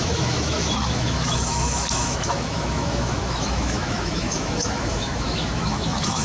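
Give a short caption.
Steady low background rumble with a few faint scattered clicks.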